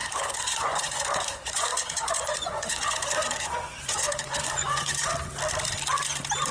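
Belgian Malinois barking repeatedly during bite training, over a steady rapid crackle of clicks.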